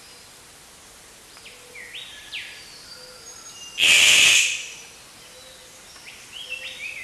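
Male Victoria's riflebird giving one loud, harsh call about halfway through, with faint short chirps before and after it.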